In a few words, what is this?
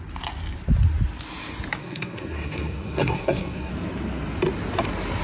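toy car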